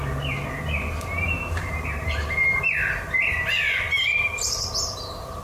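A bird chirping and singing in a run of short gliding notes for about five seconds, over a faint low hum, then falling quiet.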